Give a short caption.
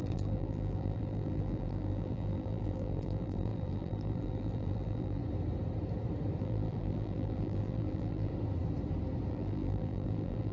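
Jet airliner cabin noise at takeoff thrust through liftoff and climb-out: a loud, steady deep roar of engines and rushing air, with a faint steady whine above it.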